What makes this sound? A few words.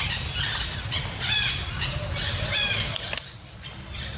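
bird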